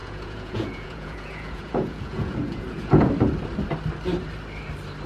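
A few short knocks and thumps over a steady low hum, with the loudest cluster of knocks about three seconds in.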